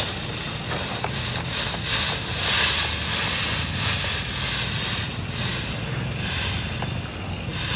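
Butane-heated thermal fogger in fogging mode: a loud hiss of diesel flashing to vapour in the hot coil and jetting out as fog. The hiss swells and eases every half second to a second as diesel is pumped in, over a steady low burner rumble.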